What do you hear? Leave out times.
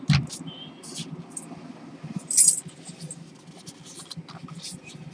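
Handling noise from a Hubsan X4 H501s quadcopter being lifted off a wooden table and turned by hand.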